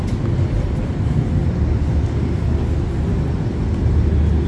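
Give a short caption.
Steady low rumble of city traffic, with no single event standing out.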